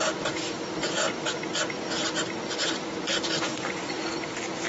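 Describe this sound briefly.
Marker pen writing on paper: a series of short, faint scratchy strokes as a few words are written.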